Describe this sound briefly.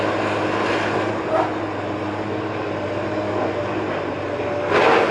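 Komatsu tracked excavator running steadily during a house demolition.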